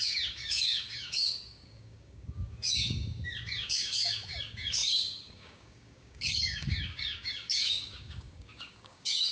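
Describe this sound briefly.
Parrots chirping and squawking: short calls repeated in quick runs, with brief pauses between the runs.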